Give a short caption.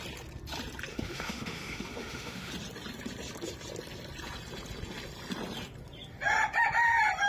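Water pouring from a steel basin into a shallow bird water dish, splashing steadily.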